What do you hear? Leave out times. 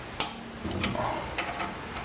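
Light metallic clicks and taps of a small spanner on a lathe's carriage stop as it is set and tightened: a handful of irregular, separate ticks.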